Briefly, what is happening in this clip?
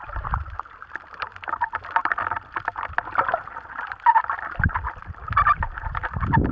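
Muffled underwater sloshing and gurgling from a snorkeler swimming, picked up through a waterproof action-camera housing, with low rumbling surges as water moves against the housing and a steady mid-pitched hum underneath.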